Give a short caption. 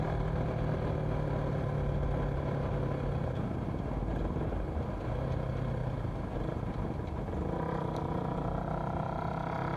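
Motorcycle engine running under way, with wind rumble on the microphone.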